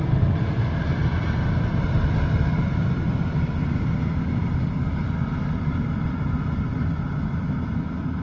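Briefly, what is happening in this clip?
Maxxi Bimo Evo Xtreme rice combine harvester running steadily as it harvests through the mud, growing slowly fainter as it moves away.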